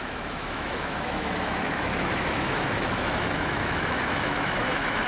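Steady motor-vehicle and street-traffic noise, slowly getting louder.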